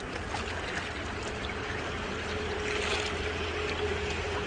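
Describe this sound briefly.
Wind buffeting the microphone over water noise on a river raft.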